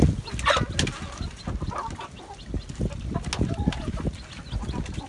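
Domestic hen clucking while her young chicks peep around her, in short scattered calls.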